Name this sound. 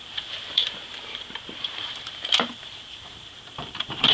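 handling noise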